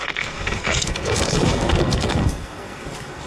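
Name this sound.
branches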